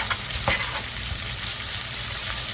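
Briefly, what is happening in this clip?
Bacon and sliced onions frying in a skillet with a steady sizzling hiss.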